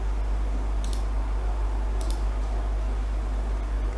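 Two faint clicks, about a second in and again just past two seconds, from the laptop being clicked through the screen-sharing menu, over a steady low hum.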